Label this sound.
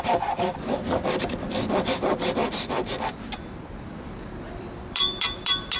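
hand saw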